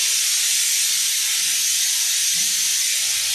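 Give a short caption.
Compressed-air blow gun hissing in a steady blast as it blows dust off a sliding panel saw's table.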